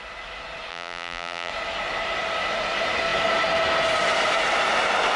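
Freight train hauled by an electric locomotive approaching and passing through the station, growing steadily louder as it comes close. Several steady whining tones ride over the rumble of the train.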